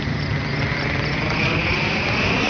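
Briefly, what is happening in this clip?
Insects, crickets among them, chirring steadily in a field.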